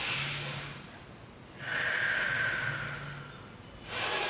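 A woman taking slow, deep belly breaths, each a long airy rush of air; three breaths, a new one starting about every two seconds.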